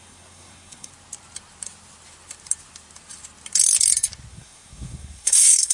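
Ratchet wrench clicking in two short, loud bursts about two seconds apart as it drives a bolt on a Bafang mid-drive motor's mounting, with a few faint ticks before them and a dull knock between the bursts.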